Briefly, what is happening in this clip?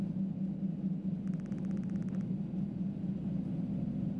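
KiHa 85 series diesel express train running at speed, heard from inside the carriage: a steady rumble of the diesel engines and wheels on the rails.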